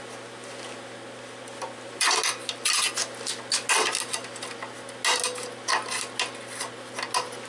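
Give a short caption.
Hand tools and loose metal parts clinking and tapping irregularly against a small engine's cast block and valve springs while a valve is worked loose.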